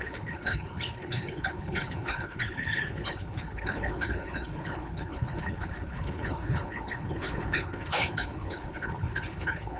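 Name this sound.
ambient noise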